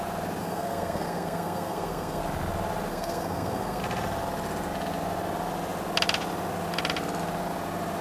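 Arduino Rubik's cube robot's motors: a steady faint electrical hum with a thin whine, broken by two short high-pitched whirring bursts about six and seven seconds in.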